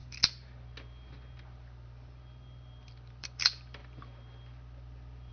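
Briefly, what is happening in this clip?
Hand-operated wire strippers snapping shut as they strip insulation off the ends of black antenna radial wires.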